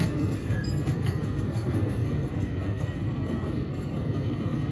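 Miniature park railroad's freight cars and caboose rolling past on the track: a steady low rumble, with a few wheel clicks over the rail joints in the first second or so, slowly fading as the train moves away.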